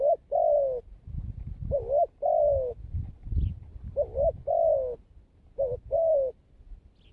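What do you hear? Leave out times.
Spotted dove cooing.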